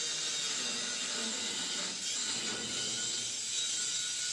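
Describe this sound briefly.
Angle grinder with a cutoff wheel cutting through a steel exhaust tailpipe: a steady, loud, high grinding hiss over the motor's whine, which sags in pitch as the wheel bites into the pipe.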